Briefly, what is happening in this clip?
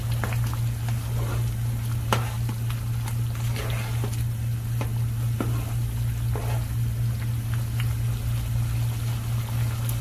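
Thick egg-and-potato curry being stirred in a pot with a silicone spatula.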